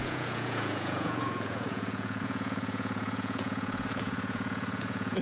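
Utility ATV (quad bike) engine running steadily at an even, unchanging speed, without revving, with a few light clicks over it.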